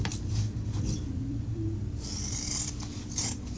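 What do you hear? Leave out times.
Sewing scissors snipping through a stack of four layers of fabric along a traced pattern line, in quick runs of short cuts with pauses between.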